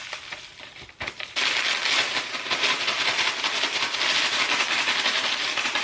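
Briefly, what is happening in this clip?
A brown paper bag of fries being shaken hard: a rapid crackling rustle of stiff paper with the fries tossing inside.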